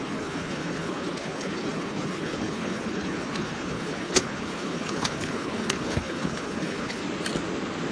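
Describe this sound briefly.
Steady rushing of a stream running over rocks, with scattered sharp clicks and knocks of stones shifting underfoot and gear being handled.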